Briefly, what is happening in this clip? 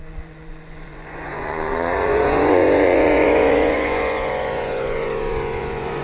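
Radio-controlled model airplane engine running steadily.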